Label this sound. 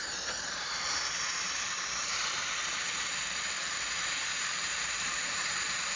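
compressed air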